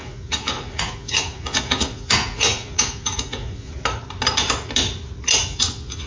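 Socket ratchet clicking in short, irregular strokes as nuts are run down onto carriage bolts at a steel tractor wheel rim: sharp separate clicks, a few per second.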